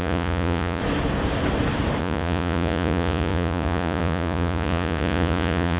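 Distant freight train led by diesel locomotives crossing a steel truss bridge: a steady low rumble of engines and rolling cars.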